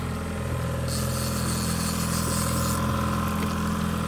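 Boat's outboard motor running steadily at low speed, an even hum with no change in pitch.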